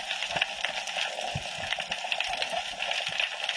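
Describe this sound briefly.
Underwater reef ambience heard through a camera housing: a steady, dense crackling hiss of snapping shrimp.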